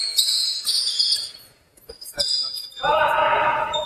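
Basketball shoes squeaking on a gym's wooden floor in several short high squeaks, with a basketball bouncing during play. A voice calls out briefly near the end.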